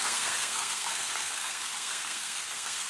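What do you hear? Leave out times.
Audience applauding, a steady patter that slowly dies away.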